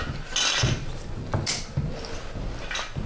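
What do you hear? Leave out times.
Rustling and handling noises of a backpack being picked up and slung over a shoulder.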